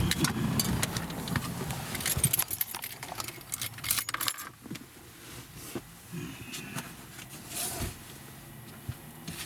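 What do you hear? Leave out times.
Interior rattling and clicking inside a moving car's cabin: irregular sharp clicks and crackles over a low road and engine rumble.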